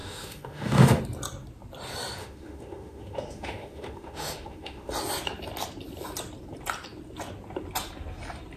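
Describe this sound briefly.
Close-up mouth sounds of people chewing steamed chicken momos: wet smacking and small clicks throughout.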